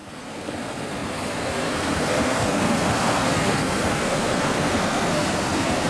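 Whitewater rushing through an artificial kayak canal: a steady wash of churning rapids that fades in over the first two seconds.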